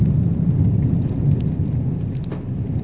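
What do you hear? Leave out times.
Rain falling with long, low rolling thunder.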